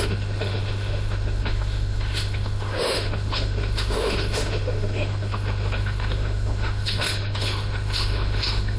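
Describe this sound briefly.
Close-miked eating sounds: wet chewing and lip smacks on soft braised pork belly, many small irregular clicks, over a steady low hum.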